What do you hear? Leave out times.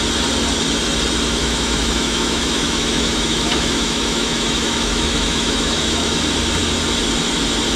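Hot air rework gun blowing steadily at full airflow, an even hiss with a low hum, heating a USB port's solder joints to desolder it from the circuit board.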